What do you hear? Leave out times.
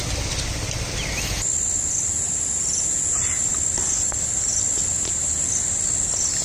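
A steady high-pitched insect drone.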